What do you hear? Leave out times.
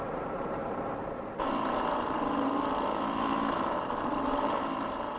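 Steady machine noise.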